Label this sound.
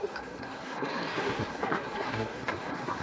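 bird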